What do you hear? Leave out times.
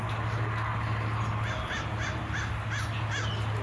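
A bird calling.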